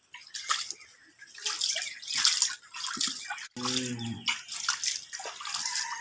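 Wet squelching, rubbing and splashing as a freshly plucked chicken is worked over by hand with water, in irregular bursts. A brief low hum-like sound comes about three and a half seconds in.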